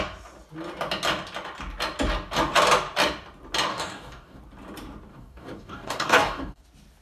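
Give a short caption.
Metal exhaust pipe being pushed and twisted up into place under a Mazda RX-8, knocking and scraping against the car's underside in a run of irregular clunks and scrapes.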